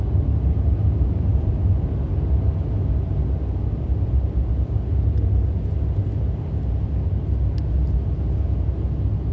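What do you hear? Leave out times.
Steady, deep rumbling drone with a few faint held tones above it, the low ambient score of a live runway performance.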